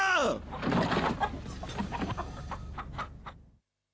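A person's cry falling in pitch, followed by scattered small clicks and rattles inside a car cabin that fade away over about three seconds, then the sound cuts off suddenly.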